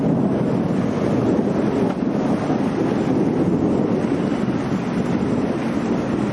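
Storm wind rushing steadily and buffeting the microphone.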